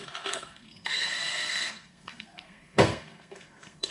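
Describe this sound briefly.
Cordless drill-driver running a screw into the motorcycle's engine cover.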